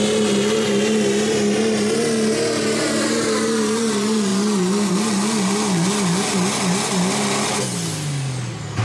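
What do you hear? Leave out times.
Dodge Ram Cummins diesel pulling truck under full throttle dragging a weight-transfer sled, with black smoke pouring from the stack.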